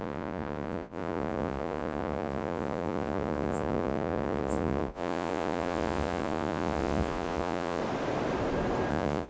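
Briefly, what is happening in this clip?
Blizzard wind blowing steadily, with wind buffeting the microphone, broken by a few momentary dropouts.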